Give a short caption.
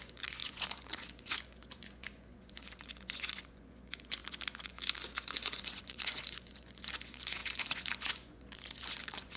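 Clear plastic wrapper of a trading card pack crinkling and tearing as it is pulled open by hand, in irregular bursts with short pauses.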